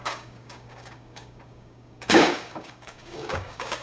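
A homemade foam-dart pump-action blaster being loaded through its plastic-tube speed loader: a few light plastic clicks, then one loud, short clatter a little past halfway.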